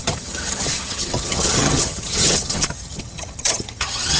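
Clicks and knocks of handling in the pickup's cab, with a sharp click about three and a half seconds in. Near the end the 2004 Chevrolet Silverado 2500HD's starter motor begins cranking with a rising whine, the truck being started off a jump box.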